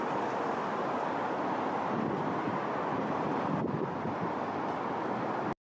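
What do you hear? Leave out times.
Steady wind noise on the microphone over distant traffic.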